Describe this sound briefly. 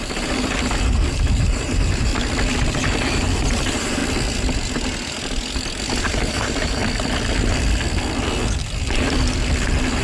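Santa Cruz Megatower mountain bike descending a packed-dirt trail: tyres rolling over dirt and small stones, with scattered clicks and rattles from the bike over bumps.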